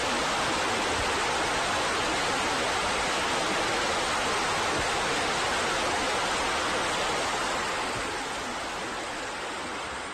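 A loud, steady rush of running water. It fades off over the last few seconds and then cuts to silence.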